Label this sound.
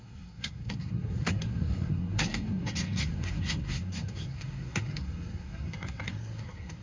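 vehicle engine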